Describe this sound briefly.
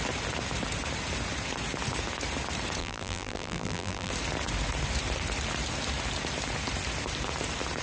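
Steady rain: an even hiss with many single drops striking sharply on top.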